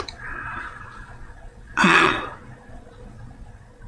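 A man's mouth click and soft in-breath, then a breathy sigh about two seconds in, lasting about half a second.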